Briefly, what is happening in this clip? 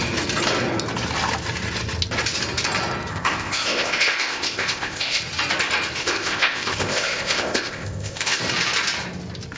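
Lumps of burning charcoal tipped from a chimney starter onto a steel grill grate and shifted about, clinking, knocking and crackling.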